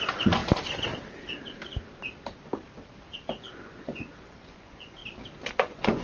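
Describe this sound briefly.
White Leghorn chicks peeping in many short, high chirps.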